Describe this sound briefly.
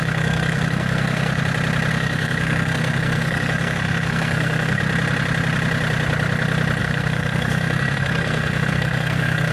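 John Deere 770 compact tractor's three-cylinder diesel engine running steadily while the front-end loader is raised, with a steady high whine above the engine note.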